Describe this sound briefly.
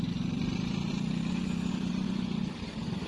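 Diesel dump truck engine labouring under load on a slippery muddy uphill.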